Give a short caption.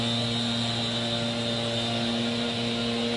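A motor or small engine running at a steady pitch.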